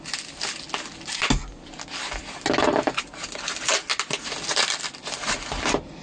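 White foam packing wrap being unwrapped by hand: irregular crinkling and rustling with scattered clicks and a few tearing sounds, and a sharp click about one and a half seconds in.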